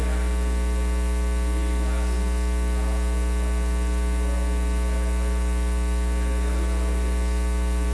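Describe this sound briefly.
Steady electrical mains hum with a stack of buzzing overtones, unchanging throughout, over faint indistinct room sound.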